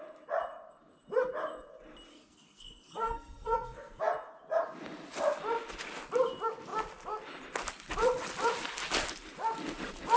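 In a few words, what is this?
dog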